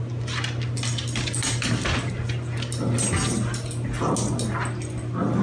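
Golden retriever and puppy tussling over a toy: claws scrabbling and clicking on the hardwood floor, with a sharp knock about one and a half seconds in and short whines from the dogs near the end.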